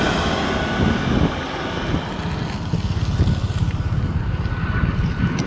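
Jet airliner coming in to land, its engine noise dying away as it moves off: the high whine fades and a low rumble is left, with wind buffeting the microphone.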